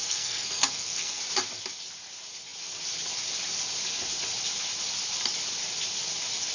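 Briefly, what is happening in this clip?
Steady hiss of water running out of a dismantled stopcock, left open to drain because the supply cannot be shut off. There are a few light clicks of hands on metal pipe fittings.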